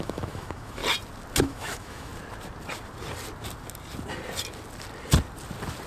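A steel hand digging tool jabbed and scraped into loose soil and dry leaf litter: a handful of sharp, irregular chops and scrapes, with dirt and leaves rustling in between.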